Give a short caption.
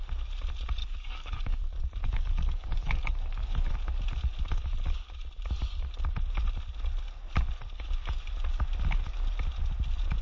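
Mountain bike rolling fast over a rocky trail: tyres crunching over loose rock and the bike clattering with many quick, irregular knocks, over a steady low rumble.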